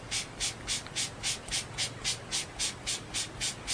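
Ink-blending tool with a foam pad rubbed in quick circles over cardstock, a soft, even scuffing at about four strokes a second as ink is blended on.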